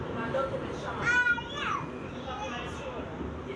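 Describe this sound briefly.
New York City Transit R62A subway car running through a tunnel at speed, with a steady running noise from wheels on rail.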